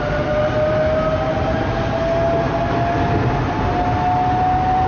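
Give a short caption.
Inside an Innovia Monorail 300 train on Bangkok's rubber-tyred Yellow Line monorail, running at speed.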